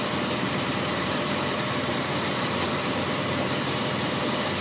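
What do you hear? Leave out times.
Wood lathe running steadily with a large wooden rolling-pin blank spinning on it, a constant motor hum.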